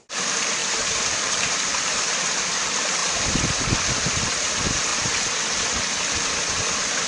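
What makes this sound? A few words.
wind chime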